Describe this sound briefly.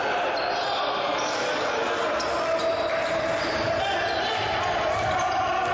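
A basketball being dribbled on a hardwood court, knocking again and again, over indistinct raised voices of players and coaches. The sound echoes around a large hall.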